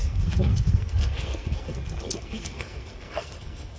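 Light scattered taps and clicks of small dogs' claws and footsteps on a wooden deck and concrete patio, over a low rumble that fades during the first couple of seconds.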